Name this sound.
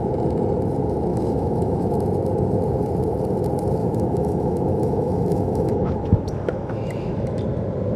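arc welder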